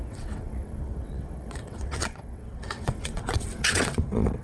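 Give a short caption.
Hands handling printed paper cards and leaflets on a tabletop: rustling, sliding and light taps as they are laid down and picked up. The sounds come in several irregular bursts with short pauses between them.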